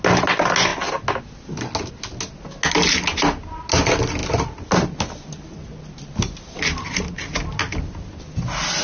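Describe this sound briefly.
Desk items being handled: paper pages riffling and rustling, with pens, a ruler and a glass cup picked up and set down on the desk top in a string of small knocks and taps.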